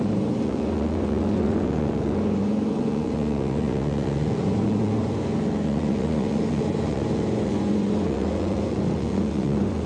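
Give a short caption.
The twin Pratt & Whitney R-1830 Twin Wasp radial engines of a Douglas DC-3A run at full take-off power through the take-off roll and lift-off, a loud, steady propeller drone heard from inside the cabin.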